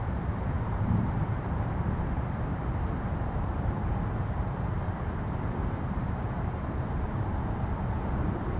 Tolleson Park, McCauley Rd, Smyrna, GA, USA - 2020 Winter Solstice Stargaze
A member of my family and I were here in order to view the great conjunction between Jupiter and Saturn on the solstice. A couple of other families were also here for the viewing, but they leave at the beginning of the recording. There's a little bit of wind blowing the leaves around and traffic is heard in the background. Taken with the onboard unidirectional mics of the Tascam Dr-100mkiii.
21 December, 18:15